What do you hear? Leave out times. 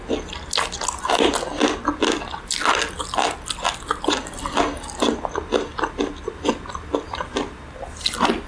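Biting into and chewing crispy breaded fried chicken: the crust crunching and crackling in quick, irregular bursts, with chewing in between.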